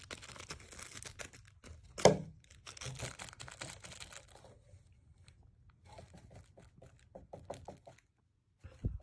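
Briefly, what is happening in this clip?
A cat rummaging in a clear plastic candy box and the packaging around it: crinkling and rustling in several bouts, with a couple of sharp knocks.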